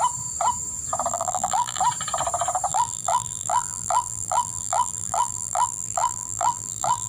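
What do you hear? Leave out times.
White-breasted waterhen calling.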